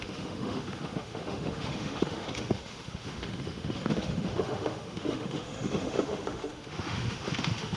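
Scott Genius LT 710 Plus mountain bike riding over a rough trail: tyre noise with frequent rattling clicks and knocks from the bike, louder near the end.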